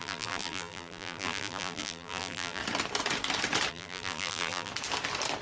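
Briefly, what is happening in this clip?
Clear plastic bag crinkling and crackling in irregular bursts as it is handled and pulled open.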